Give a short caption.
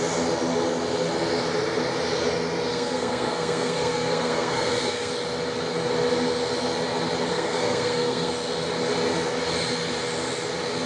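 Turboprop airliner engines running steadily on the ramp: a constant hum and whine.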